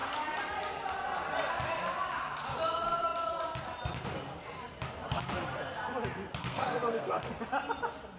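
Players' voices calling out across a covered concrete court, with several sharp thumps of a volleyball being struck or bouncing, bunched in the second half.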